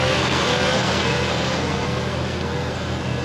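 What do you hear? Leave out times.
Jeep Cherokee XJ engine running steadily while its electric front winch pulls it through deep mud.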